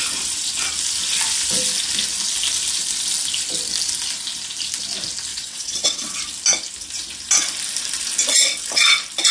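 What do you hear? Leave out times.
Spaghetti sizzling as it fries in oil in a pan.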